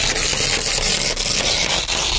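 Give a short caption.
Velcro (hook-and-loop) strips being peeled off a board one after another: a steady ripping broken by short gaps between pulls.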